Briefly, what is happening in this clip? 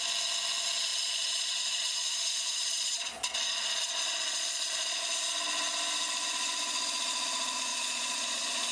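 A gouge cutting the inside of a spinning segmented redwood and figured maple bowl on a wood lathe: a steady hiss of the cut over the lathe's hum.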